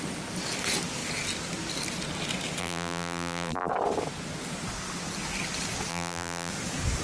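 Wooden tongs handling spiky chestnut burrs, with a few light clicks and rustles, then one louder crunching knock about four seconds in as a burr is worked open and a chestnut lands on the wooden board.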